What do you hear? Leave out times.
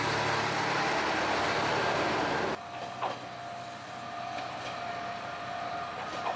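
Kanto Railway KiHa 5000-series diesel railcar idling.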